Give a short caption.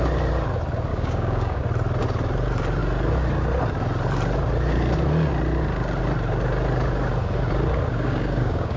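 Off-road enduro motorcycle engine running continuously.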